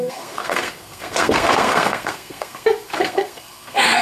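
Stifled, spluttering laughter from people trying to keep water in their mouths, in breathy bursts, with a loud splutter about one and a half seconds in and a short hissing burst near the end.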